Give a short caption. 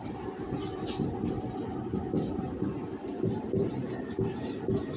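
Marker pen writing on a whiteboard.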